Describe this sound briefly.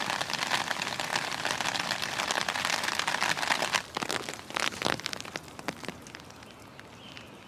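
Rain pattering: a faint steady hiss.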